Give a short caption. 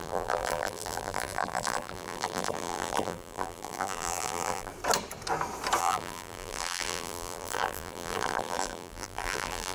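Hand tools and metal parts clicking, knocking and scraping as a new serpentine belt tensioner is fitted into the engine bay. The clicks come irregularly, with a few sharper knocks among them.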